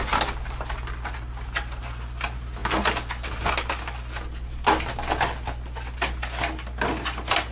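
Plastic and cardboard trading-card packaging being handled and opened: clusters of crinkling and clicking, four or so separate bouts, over a steady low hum.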